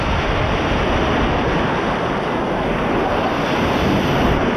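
Ocean surf breaking and washing steadily on the beach, with wind rumbling on the microphone.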